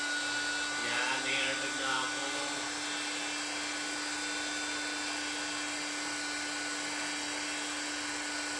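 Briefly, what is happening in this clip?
Small electric air pump running steadily with an even hum, blowing air into a double-size inflatable air bed as it fills.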